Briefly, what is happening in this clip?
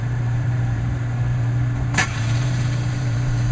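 Mold-A-Rama vending machine running through a molding cycle with a steady mechanical hum.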